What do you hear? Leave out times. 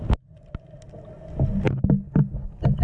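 Scuba diver's regulator breathing underwater: four breaths, each exhale a long gurgling rush of bubbles and each inhale a shorter hiss.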